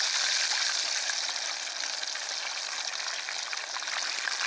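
Food deep-frying in a pot of hot oil: a steady, dense sizzle with fine crackling.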